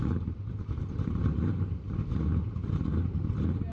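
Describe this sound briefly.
Hot-rodded 360 cubic-inch V8 in a 1971 Plymouth Valiant, with ported heads, headers and a roller cam, idling unevenly.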